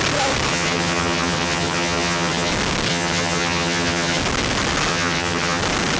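Go-kart engine running hard at racing speed, recorded onboard: a loud, steady engine drone under a dense hiss.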